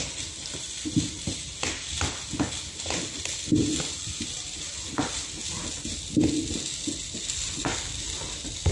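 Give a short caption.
A metal spoon patting and spreading chopped beef tripe filling onto a thin round of dough on a silicone mat.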